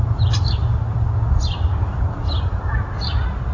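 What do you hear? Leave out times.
Canada goose goslings peeping.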